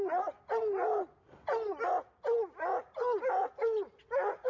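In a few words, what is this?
dog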